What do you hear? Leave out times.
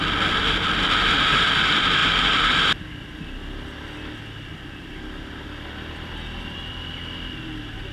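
Honda SH150i scooter under way: its single-cylinder engine running under a steady rush of riding wind on the microphone, swelling and easing with speed.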